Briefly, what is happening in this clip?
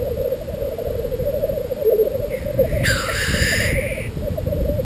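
Black grouse lekking.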